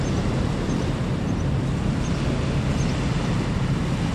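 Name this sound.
ship engine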